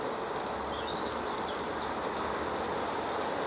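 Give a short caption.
Battery-powered LGB Corpet-Louvet garden-railway locomotives and coaches rolling over outdoor model track, a steady rolling rumble with light wheel clicking.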